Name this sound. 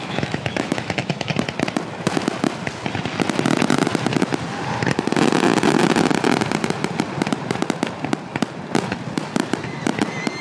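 fireworks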